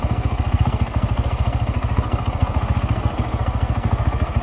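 2010 Yamaha YZ450F's fuel-injected single-cylinder four-stroke engine idling steadily with a fast, even pulse.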